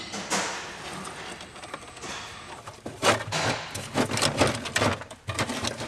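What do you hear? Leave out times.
Hands pulling at an old car wiring loom and its plastic connectors and module: irregular rustling, scraping and small clicks.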